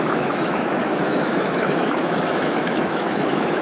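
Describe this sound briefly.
Steady rushing of river water, even and unbroken.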